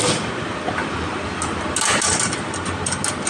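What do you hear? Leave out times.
Small spanner and cable lugs clicking against the battery terminal bolts of a hybrid inverter as the battery cables are fastened: irregular light clicks and clinks.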